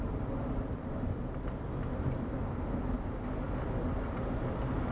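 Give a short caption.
Steady noise of car traffic driving alongside, heard from a moving bicycle, with wind buffeting the microphone as a low, fluttering rumble.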